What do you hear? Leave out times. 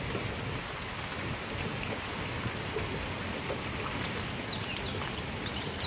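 Steady rain falling into a shallow pool of standing water: a dense, even patter of drops on the water surface.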